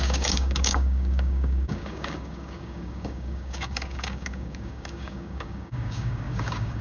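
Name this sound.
plastic container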